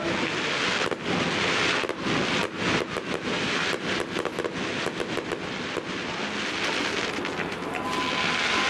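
Fireworks display going off some way off: a quick, irregular run of sharp pops and cracks, densest in the middle, over a steady rushing background.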